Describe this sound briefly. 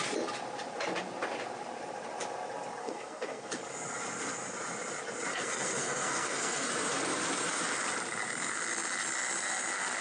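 Triang or Lima model railway train running on the track.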